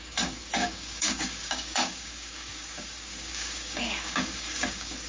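Metal utensil scraping and clicking against a stainless steel skillet as ground chicken is broken up and stirred, over a faint steady sizzle of the meat frying. The clicks come quickly in the first two seconds, then a few more around four seconds in.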